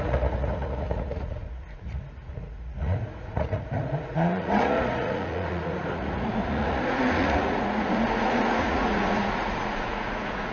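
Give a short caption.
Stock exhaust of a BMW M135i F20 LCi with its 3.0-litre single-turbo straight-six.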